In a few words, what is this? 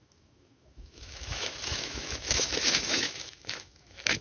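leaves rustling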